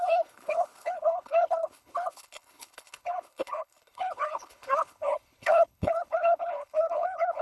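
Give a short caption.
Beagles baying in a fast, nearly unbroken string of short high yelps, the cry of hounds running a rabbit's scent trail.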